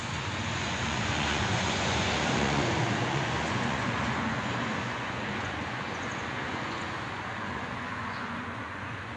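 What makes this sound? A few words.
vehicle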